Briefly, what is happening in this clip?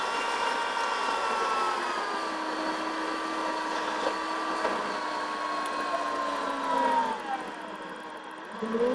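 Car engine running while driving, its pitch falling slowly as the car slows.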